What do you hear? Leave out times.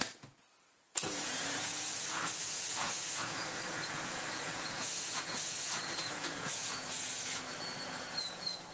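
Plastic clicks and knocks as the lid of an Electrolux Turbomatic Z380 canister vacuum is closed and latched over a new bag.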